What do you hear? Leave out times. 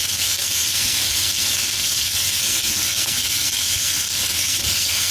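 Onions and red peppers sweating and floured pollock pieces frying in oil in two frying pans: a steady sizzle with a few small crackles.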